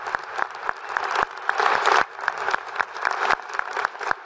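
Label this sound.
applause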